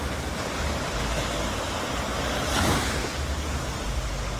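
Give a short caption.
Small waves breaking and washing up over a sandy beach, a continuous surf hiss that swells and fades several times as each wave rolls in.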